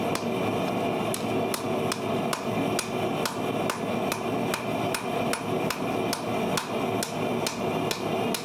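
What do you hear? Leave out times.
Hammer blows on a red-hot piece of farrier's rasp lying on an anvil.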